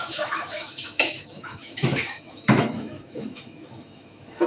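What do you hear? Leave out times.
Kitchen tap running into a stainless steel sink in three spells as dishes are washed, with clinks and knocks of crockery and pots in the sink.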